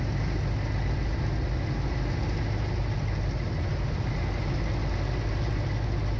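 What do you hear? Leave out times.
1947 Aeronca Champ's piston engine and propeller running steadily in level flight, heard from inside the cockpit as a loud, even drone.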